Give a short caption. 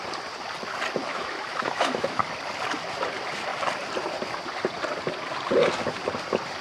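Bullocks and a wooden cart wading through shallow flood water, splashing and sloshing steadily with many small splashes.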